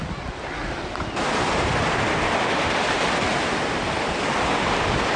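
Surf washing onto a sandy beach, a steady wash of noise that starts abruptly about one and a half seconds in; before it, a quieter stretch with a few small clicks.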